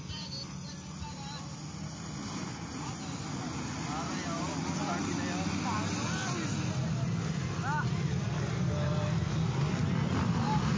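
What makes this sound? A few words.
dirt bike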